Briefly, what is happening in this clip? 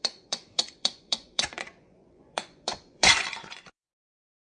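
A small hammer striking and cracking brittle pieces in a box.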